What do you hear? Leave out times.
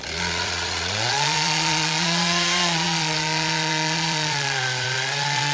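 Gasoline chainsaw cutting into a tree trunk at full throttle, its engine note wavering under load.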